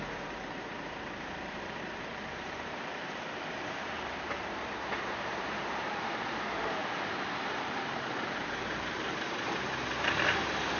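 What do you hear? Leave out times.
Road traffic passing close by: cars go past one after another.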